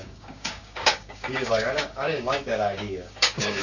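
Indistinct voices talking over a low steady hum, with a few sharp clicks and knocks of equipment being handled.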